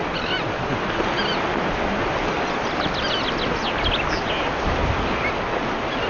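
Steady wash of sea waves and surf. Over it, Sandwich terns call in short bursts on and off, and a common chaffinch sings a quick trill of notes about two and a half to three and a half seconds in.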